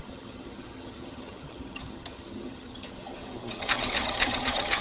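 Vintage Bernina sewing machine starting to sew about three-quarters of the way in, running at a steady speed with a rapid, even ticking from the needle and feed mechanism, after a few light clicks. It is stitching a zigzag test row to check for stitch interruptions that would point to worn or cracked gears.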